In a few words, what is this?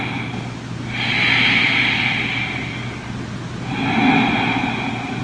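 breathing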